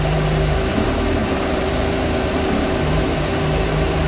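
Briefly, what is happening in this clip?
A bus's loud fan droning steadily at one unchanging pitch over the engine. Underneath it.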